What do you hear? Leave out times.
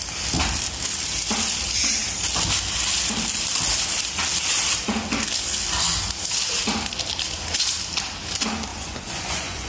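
Clear plastic packaging crinkling as hands handle it: a dense rustle with many small crackles.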